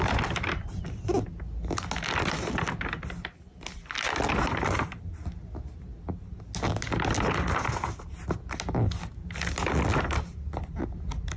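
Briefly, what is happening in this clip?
Glossy paper pages of a sticker album being turned and handled.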